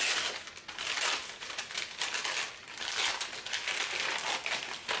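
Tissue paper crinkling and rustling as a gift is pulled out and unwrapped by hand, in uneven crackly handfuls.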